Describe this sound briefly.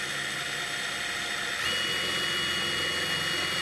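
Cordless drill/driver driving a self-tapping screw into the vehicle's sheet-metal body to fix a trailer-wiring ground wire.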